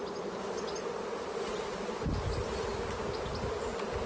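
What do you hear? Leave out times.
Honeybees from an open hive humming steadily as a dense, even drone.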